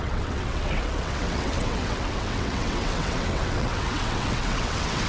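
River water rushing and splashing around an inflatable raft in rapids, with steady wind rumble on the microphone.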